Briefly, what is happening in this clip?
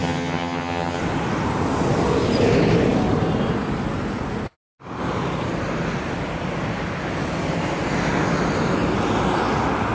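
City street traffic.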